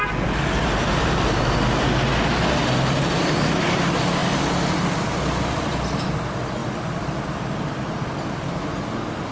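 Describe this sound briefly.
A Hino intercity bus's diesel engine running at the kerb amid passing road traffic and motorcycles.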